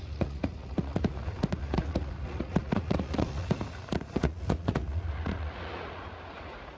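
Rapid barrage of aerial fireworks: several sharp bangs a second over a low rumble, dying down about five seconds in to a fading crackle.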